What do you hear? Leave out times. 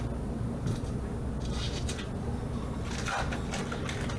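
Individually wrapped processed cheese slices being peeled out of their thin plastic wrappers by hand: scattered short crinkles and rustles of plastic film, with a few sharp clicks.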